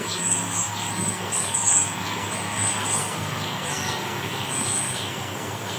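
Small birds chirping: a scattered run of short, high, falling calls over a faint steady low hum.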